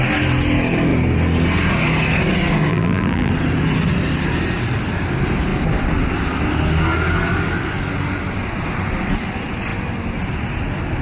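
Road traffic: a car drives past close by, its engine and tyres loudest about a half to two and a half seconds in, then fading into a lower hum of lighter traffic with motorcycles going by.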